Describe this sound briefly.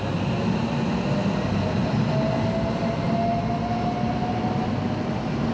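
Electric commuter train pulling out of a station: its motor whine rises in pitch as it accelerates, over the steady rumble of wheels on the rails.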